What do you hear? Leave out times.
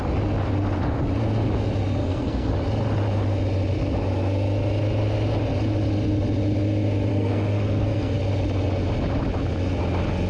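2008 Kawasaki ZX-10R's inline-four engine running under way, with wind rushing over the microphone.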